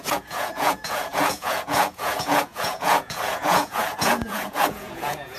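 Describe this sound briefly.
A handsaw cutting by hand through a thick wooden beam, in quick, even back-and-forth strokes.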